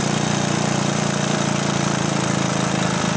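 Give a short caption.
Old cast-iron Briggs & Stratton single-cylinder four-stroke engine, fitted with a glass see-through head, running steadily with a rapid, even firing beat.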